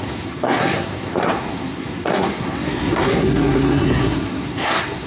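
Shovel scraping and knocking on a concrete barn floor as manure is cleared: six sharp scrape-and-knock strokes about a second apart, with a longer gap before the last.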